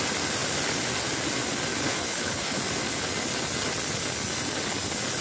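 Prestige Supreme pressure cooker whistling: steam hissing out loudly and steadily past the whistle weight, a sign that the cooker has come up to full pressure.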